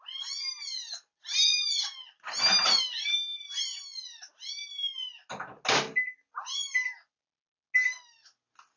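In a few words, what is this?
kitten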